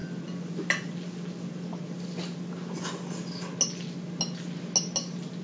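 Metal fork clinking and scraping against a bowl while eating, several sharp separate clinks, the loudest about four and a half seconds in, over a steady low hum.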